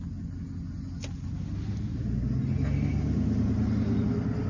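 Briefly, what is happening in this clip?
Car running, heard from inside the cabin.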